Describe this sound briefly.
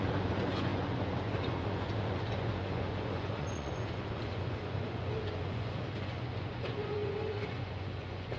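Diesel engine of a 060-DA1 (LDE2100) diesel-electric locomotive running steadily during shunting, with a deep, even hum.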